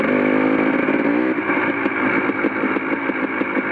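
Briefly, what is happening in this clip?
Dirt bike engine running at trail-riding speed. Its pitch climbs and drops with the throttle a few times.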